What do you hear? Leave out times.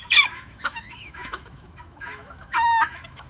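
Chickens calling.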